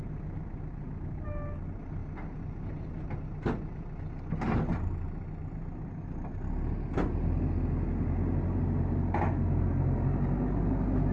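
JCB backhoe loader's diesel engine running, then working harder and louder about halfway through as it moves a truck on a tow bar, with a few sharp metallic clanks.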